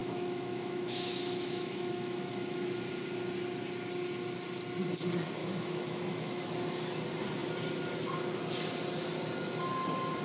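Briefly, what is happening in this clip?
Automatic car wash machinery running: a steady motor hum with a few constant tones under the hiss of water and foam. The cloth strips and brushes slap or knock sharply against the car a few times.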